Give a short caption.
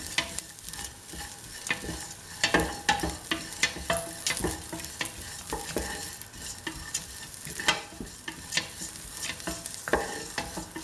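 Sliced onions and fennel seeds sizzling in hot oil in a stainless steel pan while being sautéed, with a steady frying hiss. The stirring utensil scrapes and clicks against the metal pan again and again.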